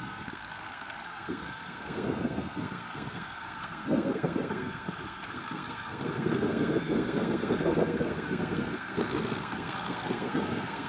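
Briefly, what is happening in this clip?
Kubota M6040SU tractor's diesel engine running steadily under load while pulling a cultivator through dry field soil.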